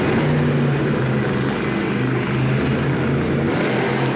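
Monster truck's supercharged V8 running hard as the truck drives across the arena floor, a loud, steady engine drone, heard from the stands of an indoor arena.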